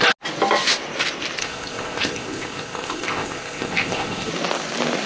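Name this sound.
boiling pot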